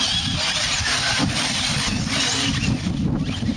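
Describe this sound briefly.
1/10-scale short course RC trucks racing on a dirt track: motors whining up and down over a dense, steady low rumble.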